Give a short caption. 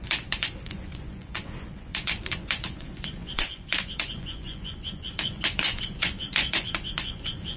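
Wood fire crackling: irregular sharp pops and snaps from the burning firewood.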